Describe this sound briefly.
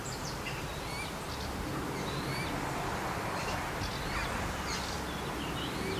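Riverside outdoor ambience: scattered short chirps and calls of small songbirds over an even background hiss and a steady low hum.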